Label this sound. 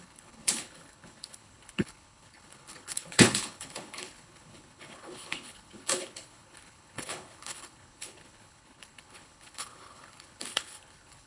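laptop screen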